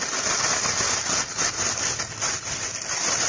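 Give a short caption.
Thin plastic bag crinkling and rustling in the hands as flour is shaken out of it into a stainless steel bowl, an uneven run of small crackles.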